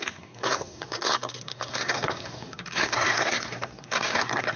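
Foil wrapper of a block of cream cheese crinkling and crackling in irregular bursts as it is peeled open and the cheese is scraped out of it with a wooden spoon into a bowl.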